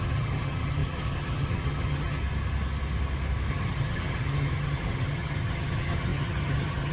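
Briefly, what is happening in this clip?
Helicopter in flight heard from inside the cabin: a loud, steady low drone of rotor and turbine engine that does not let up.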